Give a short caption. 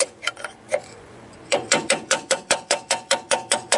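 Hammer striking a steel pin punch to drive a brake caliper slide pin out.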